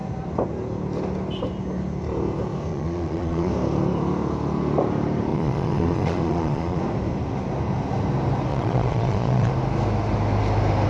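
Vehicle engines running and passing on the street, a steady traffic drone whose pitch shifts from about eight and a half seconds in. A couple of sharp knocks, one near the start and one about four and a half seconds in, come as a heavy wooden log section is rolled and set down on concrete.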